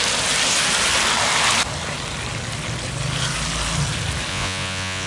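Chicken karahi sizzling in a steel wok over a strong flame as it is stirred with a metal ladle. The sizzle drops suddenly to a quieter level about two seconds in, and a single metal clink of the ladle against the wok comes near the end.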